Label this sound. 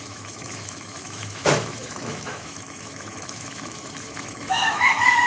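rooster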